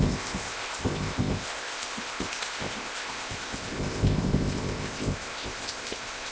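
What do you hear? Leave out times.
Steady rain falling as an even hiss.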